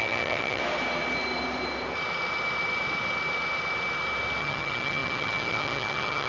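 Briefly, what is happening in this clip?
Diesel engine of a GB Railfreight Class 73/9 electro-diesel locomotive running loudly as the test train draws slowly past, with a steady high whine.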